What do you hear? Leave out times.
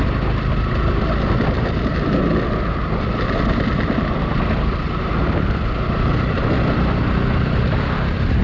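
Motorcycle engine running under way on a rough gravel track, with wind buffeting the microphone and scattered knocks and rattles from the bumps.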